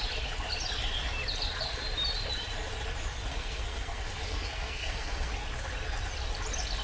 Thielenbruch, Köln, Deutschland - Kemperbach, forest ambience
Köln Thielenbruch forest, on a wooden bridge over creek Kemperbach, forest ambience in early spring
(Sony PCM D50, DPA4060)
21 March 2019, 17:05